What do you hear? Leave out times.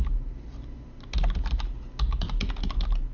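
Typing on a computer keyboard: clusters of quick keystrokes with short pauses between them.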